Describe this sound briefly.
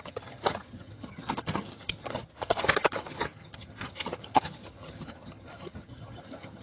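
Fine-tip felt marker being worked on paper: a steady run of small, irregular scratches and taps as the tip is stroked and dabbed across the drawing.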